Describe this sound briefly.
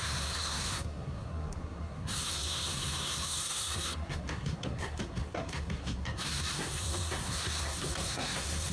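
Airbrush spraying acrylic paint in short hissing bursts, about four, with pauses between, and rapid clicking in places.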